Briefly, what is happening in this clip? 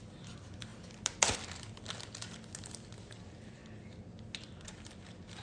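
Plastic zip-top bag of embroidery floss skeins being handled and rummaged through, crinkling and crackling throughout.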